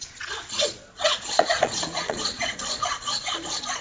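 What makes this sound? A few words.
hand saw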